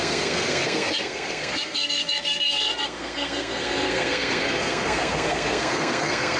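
Floodwater rushing under a road bridge, with passing traffic, makes a steady loud roar. A vehicle horn sounds for about a second, a little way in.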